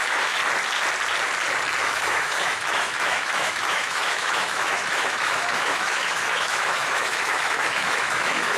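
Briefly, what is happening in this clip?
Audience applauding continuously.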